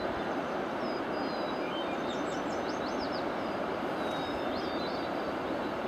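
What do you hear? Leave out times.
A steady, even rushing noise of an open hillside.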